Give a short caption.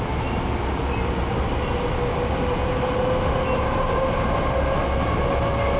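Hankyu 8300 series electric train running, heard from inside the car: a steady low rumble of wheels on rail with a faint motor whine that climbs slightly in pitch as the train gathers speed.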